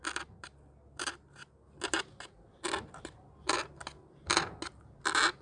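Wooden toothpick being pushed again and again through a white foam disposable plate to punch holes in it: about a dozen short, scratchy crunches at irregular spacing, two or three a second.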